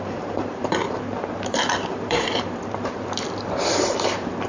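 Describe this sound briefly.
Close-up eating sounds: a person chewing noodles with wet mouth noises and irregular sharp lip smacks and clicks.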